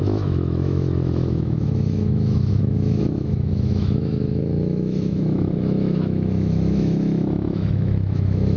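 Motorcycle engine running under a rider on a dirt trail, its pitch rising and falling with the throttle.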